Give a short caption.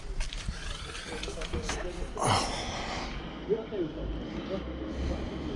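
Knocks and handling clatter around a backhoe loader.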